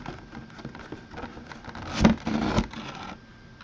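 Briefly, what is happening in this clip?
Cardboard collectible box being handled and its lid pulled off on a wooden table: a few sharp knocks and cracks.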